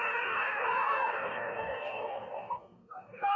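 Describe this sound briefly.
Harsh screaming and yelling played back through a small phone speaker, thin and tinny.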